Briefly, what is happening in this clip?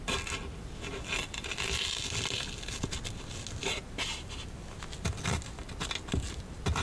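Crunchy Cheetos crushed under the soles and heels of high-heeled sandals on a hard floor: irregular bursts of crunching and crackling, with quieter pauses between presses.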